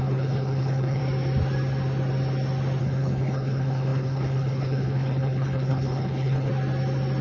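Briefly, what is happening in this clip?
Hardinge VMC 600P vertical machining center standing under power with a steady electrical hum and a few faint clicks.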